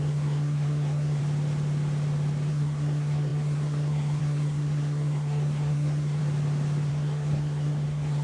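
Tow boat's engine running steadily at pulling speed, a constant low drone, with the rush of the wake and spray over it.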